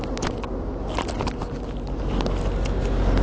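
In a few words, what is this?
tram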